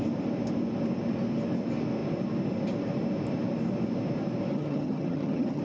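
Steady jet airliner cabin noise during the descent: the engines and the airflow make an even drone with a faint steady hum in it.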